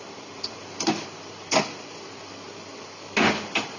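Momos deep-frying in hot oil in a kadai: a low steady sizzle broken by about five sharp pops and crackles of spitting oil, the loudest a little past three seconds in.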